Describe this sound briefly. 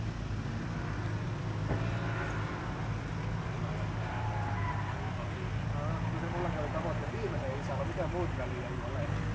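A competition car's engine being driven hard around a tarmac circuit, heard from trackside as a steady low drone that carries on throughout. People talk over it at times.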